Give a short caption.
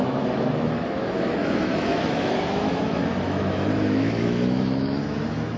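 A motor vehicle engine running and speeding up.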